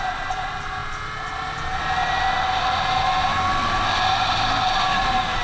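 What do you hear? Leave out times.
Yamaha Byson single-cylinder motorcycle engine running under way at a steady speed, with a steady whine over the engine note.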